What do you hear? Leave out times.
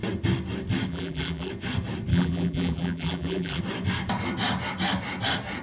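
Coarse file rasping across a beech-wood handle blank in rapid back-and-forth strokes, shaping the wood.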